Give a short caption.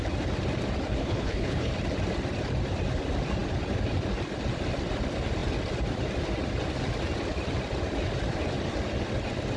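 Steady noise heard inside a car driving in heavy rain: a low rumble of the car and surrounding traffic, with the hiss of rain and wet road.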